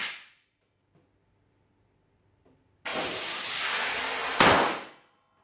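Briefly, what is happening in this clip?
Compressed air hissing from a compressor's air-hose nozzle in five separate blasts as balloons are inflated.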